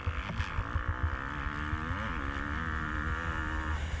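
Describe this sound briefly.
KTM 250 SX-F four-stroke single-cylinder motocross engine racing, its revs climbing and dropping again and again as it is ridden hard through the gears. A heavy, jolting low rumble runs underneath.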